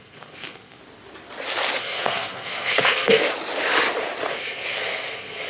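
Paper rustling and handling noise as a textbook is held, moved and touched by hand. There is a sharp click about three seconds in.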